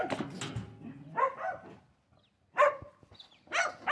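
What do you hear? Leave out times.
A person laughing in repeated bursts while two dingoes play chase.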